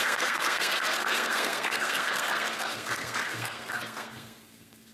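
Audience applauding, the clapping thinning and dying away about four and a half seconds in.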